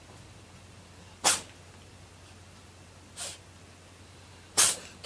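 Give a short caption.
A cat sneezing several times.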